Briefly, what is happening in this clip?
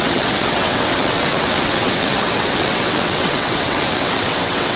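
Whitewater rapids rushing: a steady, even rush of churning river water.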